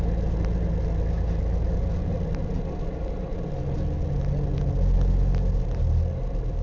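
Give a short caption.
Diesel engine of a Peterbilt 379 truck, heard from inside the cab while it drives on a dirt haul road.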